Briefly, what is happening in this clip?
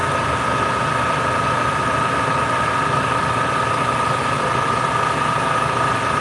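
Small electric motor humming steadily with a thin, constant whine.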